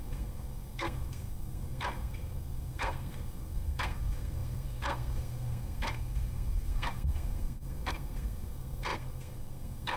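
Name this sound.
clock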